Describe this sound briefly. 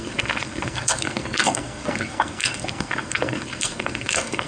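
Close-miked ASMR chewing and crunching of a gummy banana candy.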